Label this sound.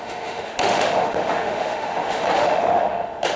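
paintball marker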